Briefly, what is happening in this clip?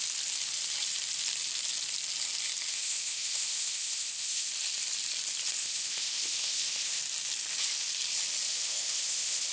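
Stuffed mackerels shallow-frying in hot oil in a pan: a steady, even sizzle, as the fish are turned over with a spatula.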